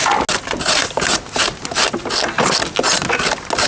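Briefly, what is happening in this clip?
Irregular small clicks, taps and scrapes of food being prepared by hand.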